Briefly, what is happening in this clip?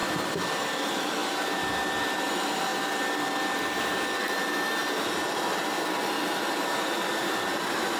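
Tesvor S6 robot vacuum cleaner running as it drives over tile floor: a steady whir of its suction fan and brushes with a faint steady whine.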